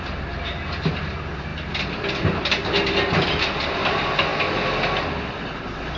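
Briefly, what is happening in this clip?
Garbage truck's diesel engine running as it creeps up the street, with the body and gear rattling and clanking.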